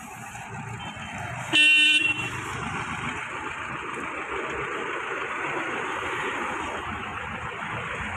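Mahindra Bolero Maxx pickup driving out and passing close by, its engine growing louder as it approaches. A short horn toot sounds about one and a half seconds in and is the loudest sound, then the engine runs on steadily as the pickup goes by.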